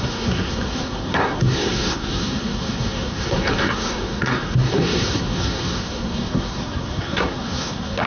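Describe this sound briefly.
Hands patting and pressing chapati dough flat on a cutting board.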